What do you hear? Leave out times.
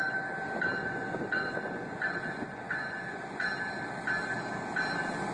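Diesel locomotives and passenger cars rolling slowly past close by, a steady rumble with wheels clicking over the rail joints.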